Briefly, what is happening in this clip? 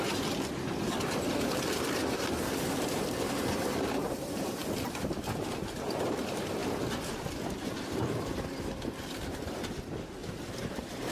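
Industrial twin-shaft shredder tearing up a van: a steady machine hum under continual crunching and sharp cracking as sheet metal, glass and plastic are ripped apart by the cutters.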